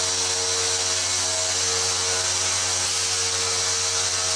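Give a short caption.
CNC stone-cutting machine running a spinning diamond finger bit through a 2 cm stone countertop slab: a steady grinding whine with several held tones over a hiss.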